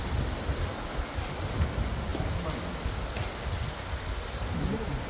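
Wind rumbling on the microphone with an even outdoor hiss, and a short burst of voice near the end.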